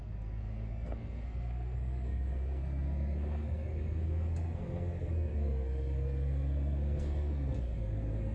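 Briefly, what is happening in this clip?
Bus engine running as the bus drives, heard from inside the passenger saloon: a steady low drone with road noise, its pitch shifting several times.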